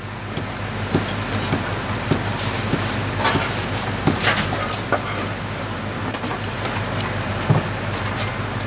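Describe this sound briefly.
A Chinese cleaver chopping food on a thick wooden chopping block. Single sharp chops come at uneven intervals.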